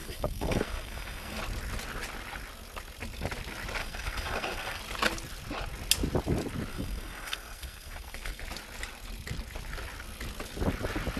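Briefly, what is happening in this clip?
Mountain bike riding fast down a dirt forest singletrack, tyres rolling over the trail with frequent knocks and rattles from the bike over bumps and roots. Wind rumbles on the microphone throughout.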